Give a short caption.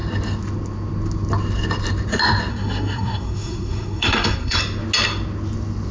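Steel knife and fork clinking and scraping against a ceramic plate while cutting an omelette: scattered sharp clinks in small clusters, over a steady low hum.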